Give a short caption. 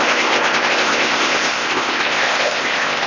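A soapy, foam-covered rug being scrubbed hard by hand with a scrubber, making a dense, rapid scratching that runs on with several brief breaks.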